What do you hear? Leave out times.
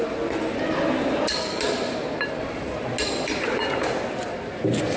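Irregular knocks and clinks of a large knife against a wooden cutting board and a whole tuna being handled and cut on it.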